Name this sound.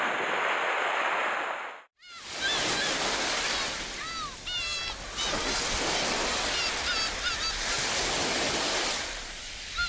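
ocean waves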